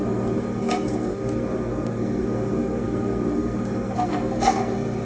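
A spatula working condensed cream of mushroom soup out of a tin can: faint scraping with a few light clicks against the metal, over a steady low hum.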